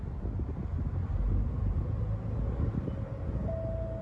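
Low, steady rumble of diesel railcars at a station platform, with wind buffeting the microphone. About three and a half seconds in, a steady high tone comes in and holds.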